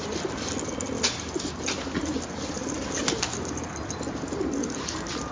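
Domestic pigeons cooing, several birds calling over one another in repeated low coos, with scattered light clicks.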